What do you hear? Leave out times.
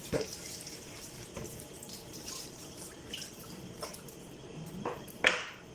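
Water splashing at a kitchen sink as plastic baby-bottle sterilizer parts are washed under the tap.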